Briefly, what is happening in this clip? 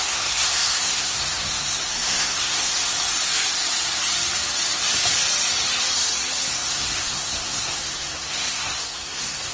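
Onions and ground spices sizzling and steaming in hot oil in a pan, just after water was poured in, while a silicone spatula stirs and scrapes through them. The hiss slowly dies down as the water cooks into the spice paste.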